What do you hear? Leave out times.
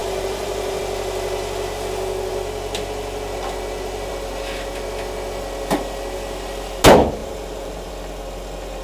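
2008 Subaru Forester's flat-four boxer engine idling steadily after a cold start.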